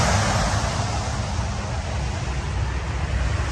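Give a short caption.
Wind gusting, swelling and easing several times, with a low rumble of wind buffeting the microphone.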